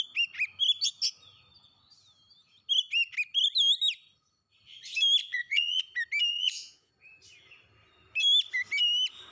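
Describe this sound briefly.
Oriental magpie-robin (kacer) singing.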